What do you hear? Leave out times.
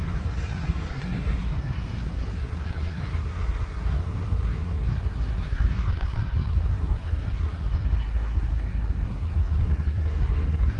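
Propeller aircraft engine running steadily.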